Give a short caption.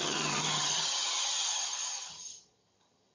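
Corded electric drill, in drill mode rather than hammer mode, boring a screw hole through a melamine board with a countersink bit.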